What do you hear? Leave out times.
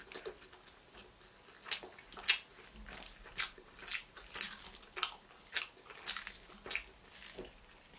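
Close-miked eating sounds: wet mouth smacks and chewing clicks from someone eating parotta and curry by hand, coming in irregular clusters of sharp clicks throughout.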